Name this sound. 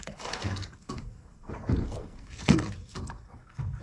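water lapping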